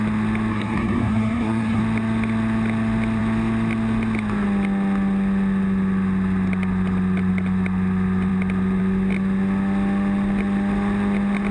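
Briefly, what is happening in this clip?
Multiplex Cularis electric sailplane's motor and propeller running steadily, picked up by the onboard camera.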